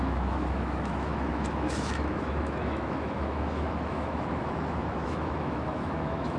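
Steady outdoor background noise with a strong low rumble, like distant road traffic or wind on the microphone, with a brief rustle about two seconds in.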